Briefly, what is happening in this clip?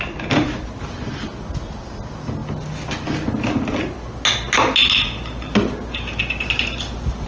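Scattered light clicks and knocks.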